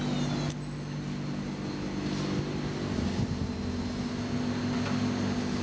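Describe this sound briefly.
Tram standing at a stop, its on-board electrical equipment humming steadily in several low tones.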